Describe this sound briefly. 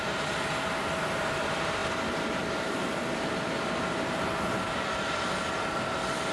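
Jet engines of a twin-engine Airbus A330 airliner running, heard as a steady rush of noise with a constant high whine over it, as the plane lines up and begins its takeoff roll on a wet runway.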